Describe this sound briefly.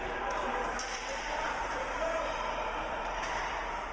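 Indoor ice rink during a youth hockey game: spectators talking indistinctly, with scattered knocks of sticks and puck.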